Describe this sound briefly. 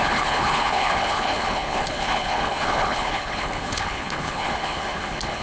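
Skiing at speed on groomed snow: wind rushing over the camera microphone together with the hiss and scrape of the skis.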